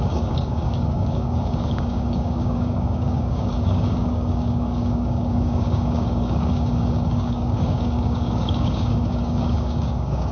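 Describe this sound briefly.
Scania K230UB bus on the move, heard from inside the saloon: steady low drone of its Scania DC09 five-cylinder diesel with road rumble.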